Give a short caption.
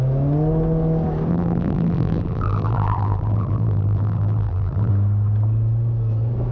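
Mazda MX-5's four-cylinder engine, heard from inside the open-top cabin, revving up and falling back again and again through short bursts of acceleration, lifts and gear changes.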